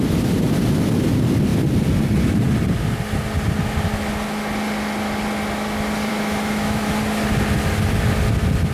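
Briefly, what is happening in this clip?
Tow boat's motor running steadily at speed, a constant hum.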